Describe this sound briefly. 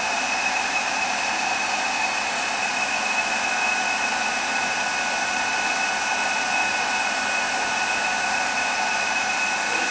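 Hydraulic pump of a JX F1650 RC truck crane running with a steady whine over a hiss as the telescopic boom sections extend.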